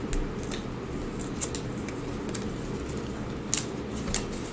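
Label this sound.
trading cards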